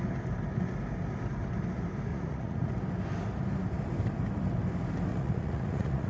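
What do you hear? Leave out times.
Steady road and engine noise inside the cabin of a car cruising on a highway.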